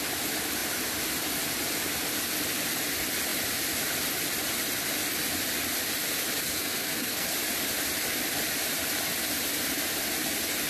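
Steady rushing of a flowing stream, an even hiss that holds at the same level throughout.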